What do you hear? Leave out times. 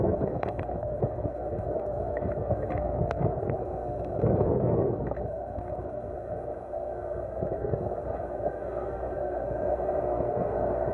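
Yamaha 40 hp two-stroke outboard motor running steadily, driving the boat along: an even drone with a few short sharp knocks over it.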